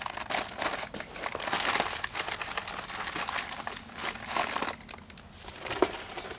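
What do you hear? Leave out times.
Paper sack of Quikrete concrete mix crinkling and rustling as it is handled and emptied into a plastic bucket, with irregular scraping and pouring noises.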